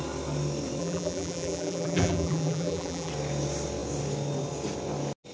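An engine running steadily with a low hum, with one short knock about two seconds in; the sound cuts out abruptly for a moment near the end.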